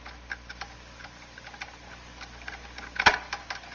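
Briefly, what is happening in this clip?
Scattered small clicks and light knocks of a screwdriver and screws against an oscilloscope's metal chassis as the screws are tightened.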